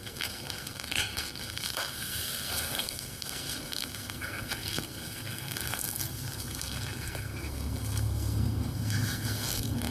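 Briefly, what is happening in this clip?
ASMR trigger sounds of objects being crinkled, scratched and tapped close to the microphone.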